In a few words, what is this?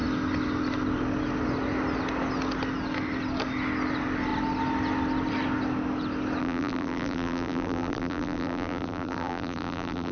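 birds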